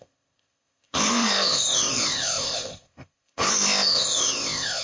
Sound effects > Vehicles
recorded at mobil phone
blender, machine, phone